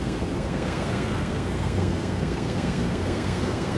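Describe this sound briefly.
Wind on the microphone and water noise from waves, steady throughout.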